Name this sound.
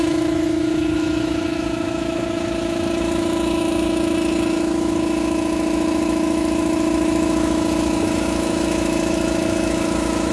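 air blower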